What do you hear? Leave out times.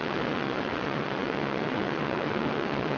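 Surf of small sea waves breaking onto a sandy beach: a steady, continuous rush of water.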